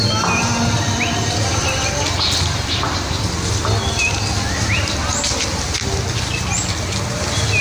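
Animal calls in a forest: many short rising chirps, overlapping and scattered, over a low steady hum, with one sharp click about six seconds in.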